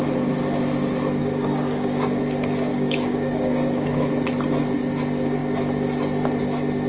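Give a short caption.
A freezer's steady electrical buzz, a hum of several tones held level throughout.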